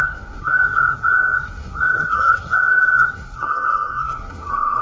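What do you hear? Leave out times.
A person whistling a slow tune of long held notes, each sliding up into its pitch, over a steady low rumble.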